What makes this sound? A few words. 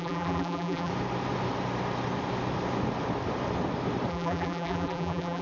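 boat engine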